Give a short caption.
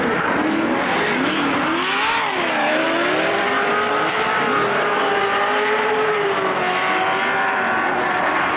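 Several drift cars sliding together, their engines revving up and down constantly, with tires squealing. The sound is loud and never lets up.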